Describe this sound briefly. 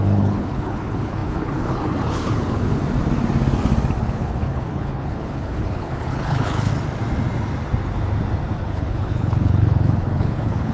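Road traffic passing close by: a steady rumble of vehicle engines and tyre noise.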